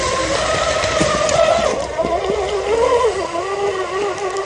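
Electric motor and gearbox of a radio-controlled scale rock crawler whining as it crawls, the pitch rising and falling with the throttle, with a few light clicks.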